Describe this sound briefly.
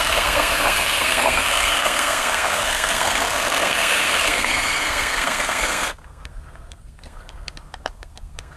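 BeiHong 6-inch 21 V cordless pruning chainsaw cutting through a log about 3¾ inches thick: a steady electric motor whine with the chain rasping through wood.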